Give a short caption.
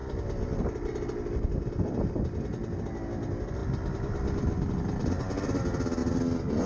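2000 Yamaha YZ125's two-stroke single-cylinder engine being ridden hard on a trail, its pitch rising and falling with the throttle.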